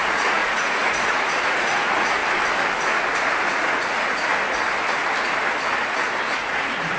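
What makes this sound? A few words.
applause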